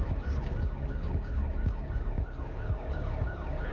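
Police siren sounding in a quick, repeating falling sweep, about three sweeps a second, over a deep, steady low rumble.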